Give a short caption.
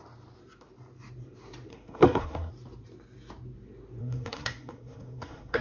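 Cardboard box being handled and opened by hand: scattered taps and scrapes.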